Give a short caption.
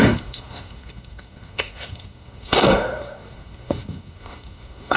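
Irregular clatter and knocks of hard objects being handled, in separate bursts with quiet gaps.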